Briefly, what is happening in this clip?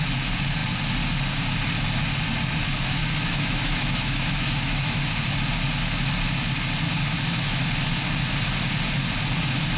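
Engine and rear pusher propeller of a weight-shift ultralight trike running steadily in cruise flight, a constant drone mixed with wind rush over a camera out in the airflow.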